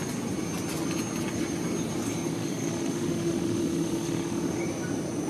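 A steady low mechanical drone, like a motor running, with a few faint clicks and taps over it.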